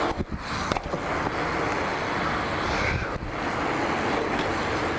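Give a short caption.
BMX bike tyres rolling on asphalt and concrete, with steady wind rush over the handlebar-mounted GoPro microphone.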